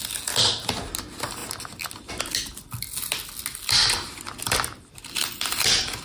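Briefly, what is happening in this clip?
Plastic front bezel of a laptop LCD being pried up and peeled off its adhesive strips: irregular crackling and clicking, with several sharper snaps as it comes away.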